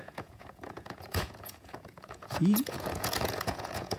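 Stiff plastic blister packaging crinkling as an X-Acto knife cuts along the inside of the bubble on a carded action figure, with one sharp click about a third of the way in.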